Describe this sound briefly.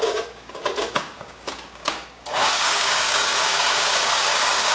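Food processor's lid and feed-tube pusher knocked and clicked into place.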